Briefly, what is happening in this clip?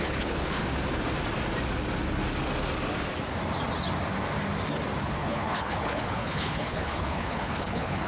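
City street ambience: a steady rumble of road traffic.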